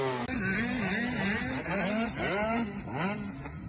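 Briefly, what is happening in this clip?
Dirt bike engines revving, the pitch climbing and dropping over and over as the throttle is opened and shut.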